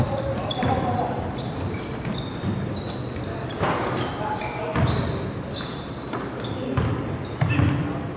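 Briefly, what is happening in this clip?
Basketball being dribbled on a hardwood gym floor, bouncing again and again, amid indistinct shouts of players in the hall.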